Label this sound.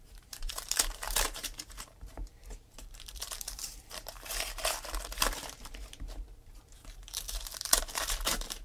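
card pack wrapper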